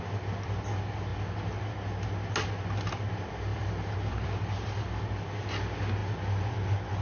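Plastic case clips of an Asus X441BA laptop clicking loose as the case is pried apart by hand: one sharp snap about two seconds in and a few fainter clicks, over a steady low hum.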